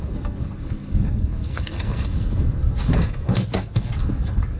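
Wind buffeting the microphone aboard a drifting boat at sea, with a cluster of short sharp knocks a little after halfway through.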